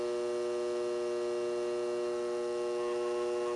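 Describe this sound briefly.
Furnace blower motor humming steadily, with a mains-frequency hum of several even tones. It is still running on the sequencer's last stage while the sequencer counts down its timed shut-down after the thermostat has switched off.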